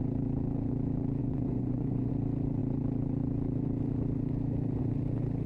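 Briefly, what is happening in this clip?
Suzuki S40 Boulevard's 650cc single-cylinder engine running at cruising speed on the open road.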